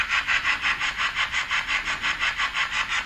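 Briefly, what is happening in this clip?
Medium-wave AM radio's speaker playing interference picked up from a switched-mode power supply, a rapid, even pulsing buzz. It can be a clue that the supply's switching circuit is oscillating and working.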